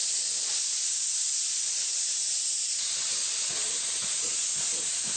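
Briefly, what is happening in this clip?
15-inch-gauge steam locomotive, a half-scale replica of an Indian ZB class engine, hissing steam.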